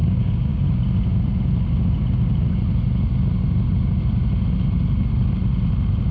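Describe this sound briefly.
Robinson R22 Beta helicopter's four-cylinder Lycoming piston engine running steadily on the ground, a low even rumble heard from inside the cockpit.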